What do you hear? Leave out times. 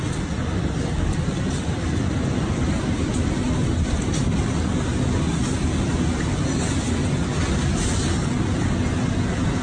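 A knife cutting through a lettuce-wrapped burger.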